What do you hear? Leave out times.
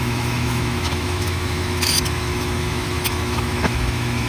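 Wood lathe motor running steadily with a hum.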